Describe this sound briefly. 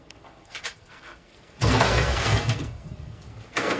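Crushed red grape must tipped from a plastic scoop into a plastic fermenting barrel.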